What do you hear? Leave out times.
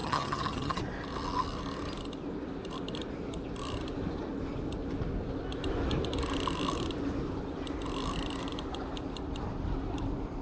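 Spinning reel's drag screaming as a hooked fish strips line off the spool, in repeated runs of rapid clicking, over wind rumble on the microphone. It is the sign that a fish has taken the bait and is running.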